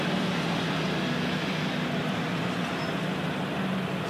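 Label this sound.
forklift engine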